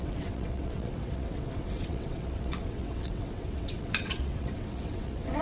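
Crickets chirping steadily, with a few light clicks of mussel shells and utensils on plates about four seconds in. Near the end comes a short call that rises and then falls in pitch.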